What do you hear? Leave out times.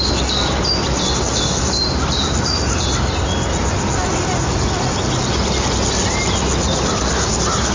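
Rural summer ambience of crickets and other insects chirring steadily.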